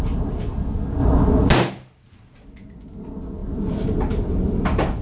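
A single shot from a DPMS Panther Arms Oracle AR-15 in .223/5.56, very loud and sharp, after which the sound cuts out for about a second and fades back in. Two fainter sharp clicks follow near the end.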